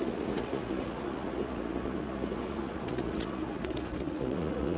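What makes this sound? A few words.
car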